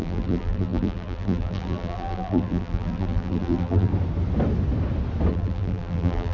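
Passenger train running on rails, heard from an open coach window: a steady low rumble of the wheels with wind buffeting the microphone, and a few short knocks from the track.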